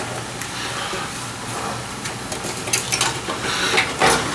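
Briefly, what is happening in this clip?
Irregular sharp clicks and knocks, about eight of them, from a metal-bodied toaster and its parts being handled and shifted on a bench.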